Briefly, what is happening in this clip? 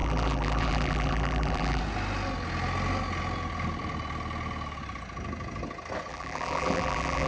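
Diesel engines of a Mahindra Arjun tractor and a JCB 3DX backhoe loader running under load in mud and water.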